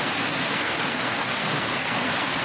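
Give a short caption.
Steady, unbroken rush of flowing water, like a stream or small waterfall, with no distinct events.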